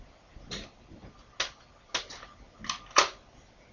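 About five sharp plastic clicks and knocks at uneven intervals, a spring-loaded toy dart gun being picked up and handled.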